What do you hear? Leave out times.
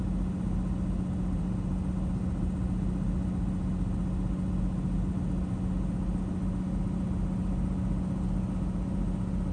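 Semi truck's diesel engine running steadily on a long downhill grade, heard inside the cab as an unbroken drone with a constant hum.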